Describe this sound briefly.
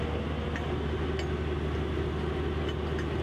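Compact excavator's diesel engine running steadily, with scattered light metallic clinks from the hydraulic drive attachment working a ground-anchor stake.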